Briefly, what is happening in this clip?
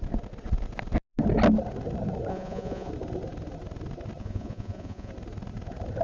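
Muffled underwater sound picked up by a GoPro-type action camera.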